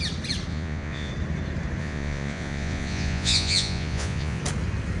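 Birds chirping: quick falling chirps at the start and a short cluster of them about three seconds in, over a steady low rumble.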